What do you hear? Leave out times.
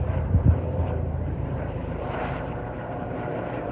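Eurocopter EC135 twin-engine helicopter flying overhead.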